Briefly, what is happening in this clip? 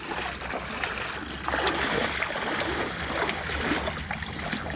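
Lake water sloshing and splashing against shoreline rocks in irregular surges, over a low steady rumble.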